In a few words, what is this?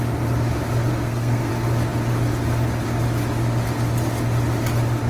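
hum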